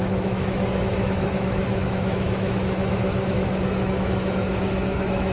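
Combine harvester running at working load while cutting wheat and unloading into a grain cart, heard from inside the cab: a loud, constant machine drone with a steady hum.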